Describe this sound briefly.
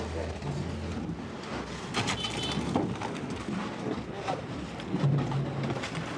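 Busy fishing-harbour bustle: background voices of workers with scraping and knocking, including a shovel working through crushed ice.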